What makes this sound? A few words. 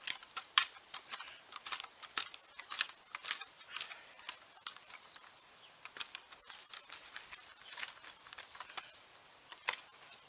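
hand cultivator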